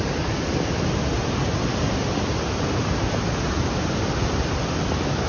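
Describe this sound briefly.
Steady roar of Victoria Falls.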